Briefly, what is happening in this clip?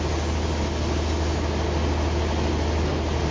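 Sawmill machinery running steadily with a deep, even hum, not cutting.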